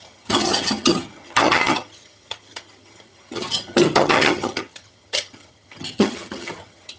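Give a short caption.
Metal spring clamps clattering and clicking as they are picked up from a pile and clamped onto a stack of acetone-welded ABS plastic plates. The sound comes in several short bursts of rattles and snaps with pauses between.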